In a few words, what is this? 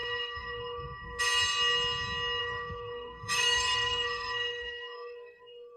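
bell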